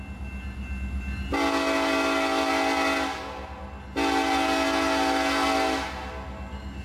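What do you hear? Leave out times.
A diesel locomotive's multi-tone air horn on a BNSF SD70ACe leading a coal train sounds a series of blasts, mostly long ones with a few short ones: the grade-crossing warning as the train approaches.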